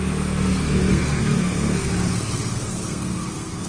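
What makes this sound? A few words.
vehicle engine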